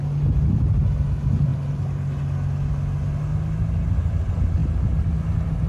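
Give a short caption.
4WD vehicle engine running steadily at low speed as it crawls through a shallow rocky river crossing, over the noise of rushing water.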